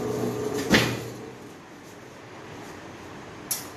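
A 60-litre planetary mixer's motor runs with a steady hum, then stops with a clunk about half a second in as the machine is switched off. A sharp click follows near the end as a control on the mixer is worked.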